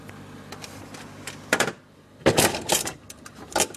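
Handling noise of hard plastic: a run of sharp knocks and scrapes beginning about one and a half seconds in, loudest a little past halfway. A faint steady hum sits under the first part.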